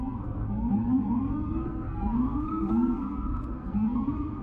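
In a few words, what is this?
siren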